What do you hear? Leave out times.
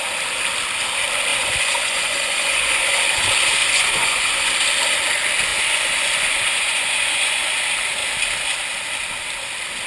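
Steady rush of a shallow river running over rocks and small rapids, with occasional splashes from people wading through the current.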